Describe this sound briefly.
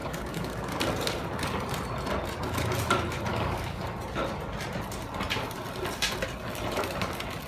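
Hard plastic wheels of a child's ride-on tricycle rolling over stone paving, a continuous dense clatter with a few sharper knocks.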